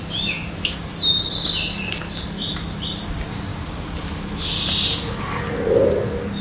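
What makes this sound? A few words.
outdoor ambience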